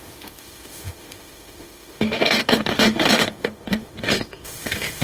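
Chicken frying in hot oil with a faint crackle. Then, from about two seconds in, a quick run of loud metallic clanks and clatter as the stainless steel pressure-fryer lid is set on the pot and closed.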